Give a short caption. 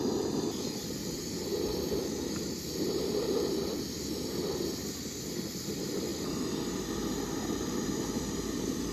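Canister-gas camping stove burner hissing steadily under a pot of boiling spaghetti water.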